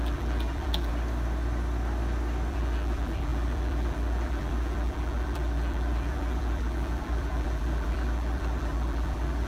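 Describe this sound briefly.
Steady low hum of room noise with a few faint, short clicks.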